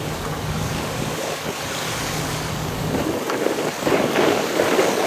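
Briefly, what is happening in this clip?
Small waves lapping on a sandy beach, with wind on the microphone.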